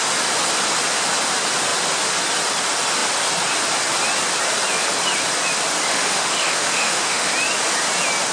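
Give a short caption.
Mountain stream water rushing and splashing steadily over boulders.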